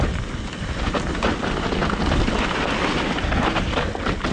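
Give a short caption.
Mountain bike riding down a dirt trail: steady tyre noise over dirt and stones, with frequent rattles and knocks from the bike over the bumps.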